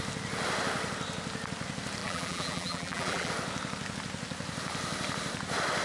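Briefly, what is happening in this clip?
ATV engine idling low and steady.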